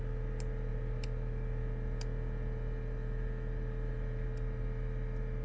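Steady electrical hum made of several unchanging tones from the amplifier-driven microwave oven transformer rig, with faint scattered ticks.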